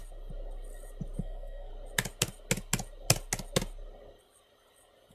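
Typing on a computer keyboard: a scatter of key clicks, quickest from about two to three and a half seconds in, over a faint low hum that cuts out near four and a half seconds in.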